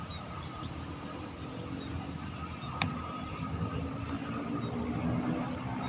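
Outdoor background: a steady low hum like a distant engine, with a short high-pitched chirp repeating about once a second. One sharp click comes about halfway through.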